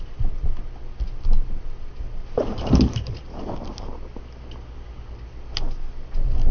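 A tabby cat pouncing and scrambling on carpet: paws thudding and scuffling, with jingling from its collar. The loudest scramble comes about two and a half seconds in, and two sharp clicks follow near the end.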